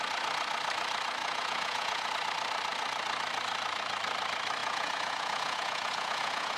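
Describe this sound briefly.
Vintage tractor engine running steadily as it pulls a trailed plough through stubble.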